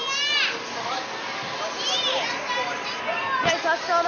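Children's voices shouting and chattering, with two high calls that rise and fall, about half a second in and again at about two seconds.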